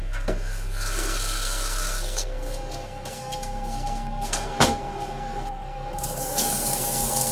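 Water running from a bathroom tap in two spells, with a sharp knock about four and a half seconds in, over a low steady hum.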